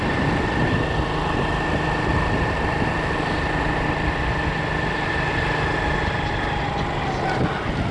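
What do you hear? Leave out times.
Motorbike ride in street traffic: the bike's engine running under wind noise.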